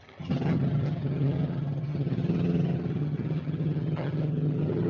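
Motorcycle engine starting close by: it catches abruptly about half a second in, then keeps running steadily.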